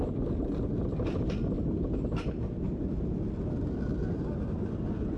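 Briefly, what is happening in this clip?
Luge cart rolling fast down a concrete track: a loud, steady rumble of its wheels on the rough surface.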